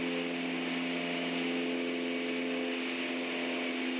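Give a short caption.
Cabin noise of a Piper Aztec's twin Lycoming six-cylinder piston engines and propellers at climb power after takeoff: a loud, steady drone with a slow pulsing beat.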